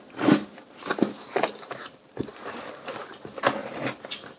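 Utility knife slicing through the packing tape and cardboard of a small mailer box: a string of short, irregular scratchy cuts, with some rustling of the cardboard flaps.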